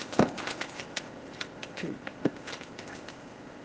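Crinkling and clicking from trading-card packs and their wrappers being handled, with one sharp snap about half a second in.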